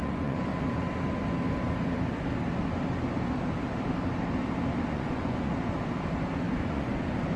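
Lincoln Impinger 1450-series oven's hot-air blower motor and fan running steadily: an even rush of air over a low hum. The motor is starting and blowing again now that its failed start capacitor has been replaced.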